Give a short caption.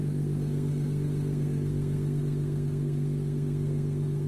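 A 2010 Mercedes-Benz C300's V6 engine, running through a straight-piped exhaust with the muffler and resonator deleted. It idles steadily.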